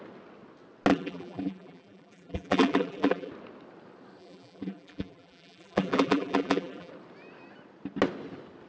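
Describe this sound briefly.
Fireworks display.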